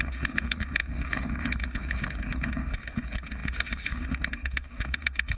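Mountain bike riding down a rocky trail, heard from a camera mounted on the bike or rider. There is a steady heavy low rumble of wind and vibration on the microphone, and the bike rattles and knocks many times over the stones.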